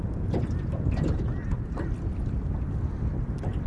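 Wind buffeting the microphone: an uneven low rumble throughout, with a few faint short ticks and brief higher sounds over it.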